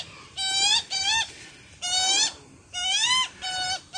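Young Australian magpie begging for food from its parent: about six short, rising-then-falling calls in quick succession.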